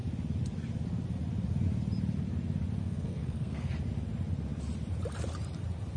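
A steady low rumble, with a few faint splashes from a hooked tilapia thrashing at the pond surface about four and five seconds in.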